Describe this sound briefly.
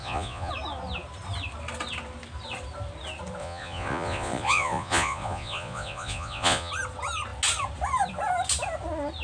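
Chickens clucking and peeping.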